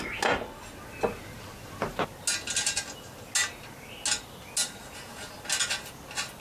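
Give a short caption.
Metal clinks and knocks as a painted metal side plate is worked onto the shafts and frame of a Suffolk reel lawnmower during reassembly, in irregular clusters.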